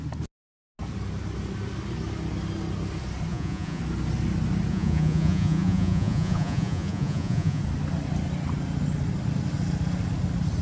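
A motor vehicle's engine running steadily, growing louder about four and a half seconds in and then holding. The sound drops out to silence for a moment about half a second in.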